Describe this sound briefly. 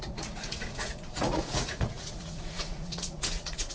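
Crinkling and tearing of a foil trading-card pack wrapper being pulled open by hand, with the card stack inside rustling. It comes as a string of short, irregular crackles.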